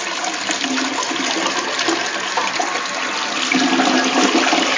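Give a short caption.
Crane Plumbing Atlas tank toilet flushing.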